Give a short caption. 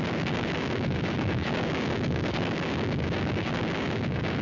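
Piston aircraft engines running in a steady, loud roar.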